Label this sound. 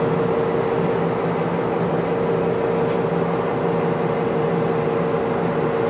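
boat engine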